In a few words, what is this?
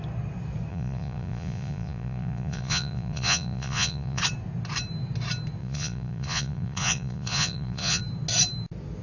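file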